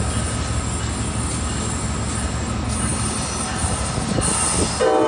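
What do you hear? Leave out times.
Amtrak train horn sounding in a series of blasts.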